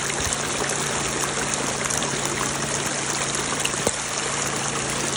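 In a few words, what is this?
stream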